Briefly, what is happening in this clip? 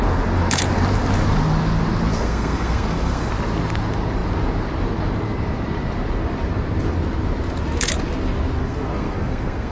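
Steady city street traffic noise: passing cars and general road rumble.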